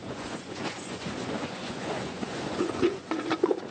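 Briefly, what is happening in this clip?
Steel mixer-grinder jars knocking and clinking as they are handled and set onto their bases, amid rustling movement.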